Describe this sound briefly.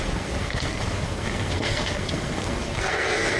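Wood campfire crackling, with scattered sharp pops.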